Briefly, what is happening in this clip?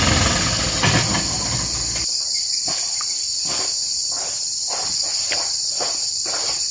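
A steady, high-pitched chorus of insects runs throughout.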